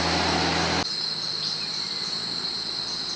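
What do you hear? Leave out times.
An off-road 4x4 vehicle's engine running, its pitch shifting a few times.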